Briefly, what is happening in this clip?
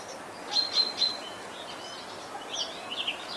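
Small birds chirping and singing: short, high chirps repeated throughout.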